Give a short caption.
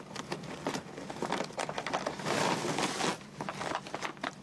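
Plastic bags and sacks rustling and crinkling as they are handled, in irregular bursts with scattered sharp clicks and knocks.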